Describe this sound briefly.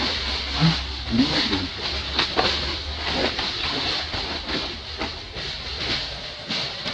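Scattered crackles and rustles of dry leaf litter as macaques shift about, over a steady high hiss, with a few short low calls.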